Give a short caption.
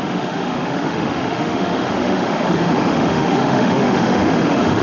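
KTM Komuter Class 92 electric multiple unit rolling into the platform and past at close range: wheels on rail and running gear, with a faint steady whine over the noise.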